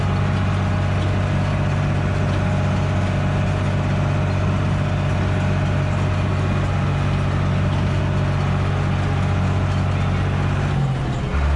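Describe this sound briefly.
Fendt Favorit 611 LSA tractor's six-cylinder diesel engine running steadily under load while pulling a seed drill, heard from inside the cab.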